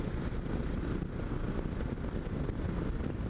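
Steady riding noise from a Yamaha XT 660Z Ténéré at road speed on a wet highway: wind rushing over the microphone, with the single-cylinder engine and the tyres on wet tarmac blended into one low, even rush.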